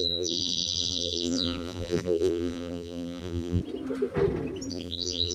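Pigeons cooing in wavering low calls, while a small songbird sings the same short phrase twice: a few chirps, a fast high trill, then falling notes, near the start and again near the end.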